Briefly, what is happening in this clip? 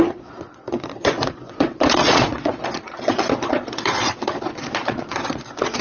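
Clear plastic blister packaging being pried and pulled off its cardboard backing card by hand.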